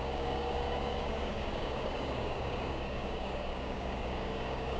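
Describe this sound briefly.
Motorcycle engine and wind noise heard from the rider's seat while cruising, a steady hum whose engine note slowly rises several times as the bike gathers speed.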